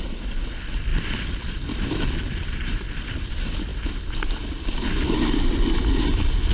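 Wind rushing over an action camera's microphone while snowboarding downhill, with the board sliding and scraping over the snow; it gets a little louder about two-thirds of the way through.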